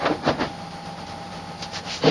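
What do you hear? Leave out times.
Clinks and knocks of metal parts and tools being handled.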